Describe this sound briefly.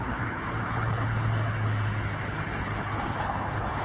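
Steady rushing outdoor noise with no words.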